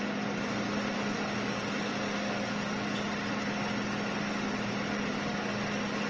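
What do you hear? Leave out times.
Metal-spinning lathe running steadily with a constant hum while a hand-levered spinning tool rubs against the rotating metal dome as it is formed.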